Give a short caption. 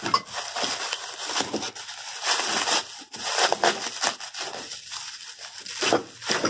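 Plastic stretch wrap and bags crinkling and tearing as hands pull them off packed parts, in irregular crackly bursts.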